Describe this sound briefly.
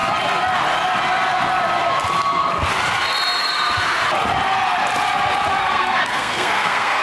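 Live basketball game sound: a ball bouncing on a hardwood gym floor, with players and spectators calling out and talking throughout.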